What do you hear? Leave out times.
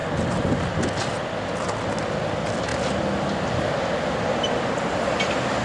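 Steady city street traffic noise.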